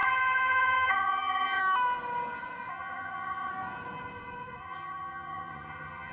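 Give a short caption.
A vehicle engine accelerating.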